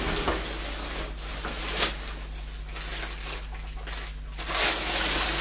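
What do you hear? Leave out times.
Cardboard box flaps and clear plastic packaging being handled, rustling and crinkling, with scattered knocks and taps from parts being unpacked, over a low steady hum.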